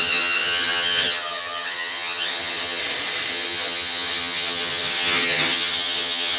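Electric drill boring a 3/8-inch hole through a small plywood block. Its whine wavers in pitch at first, drops lower about a second in as the bit bites, then climbs back and runs steadily.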